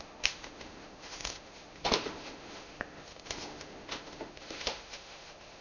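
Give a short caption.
Leaves being stripped by hand from chrysanthemum stems: faint, scattered tearing and rustling with occasional small snaps.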